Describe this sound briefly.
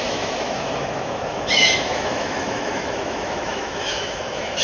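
Fine water spray from a hose or watering nozzle falling on large plant leaves: a steady hiss.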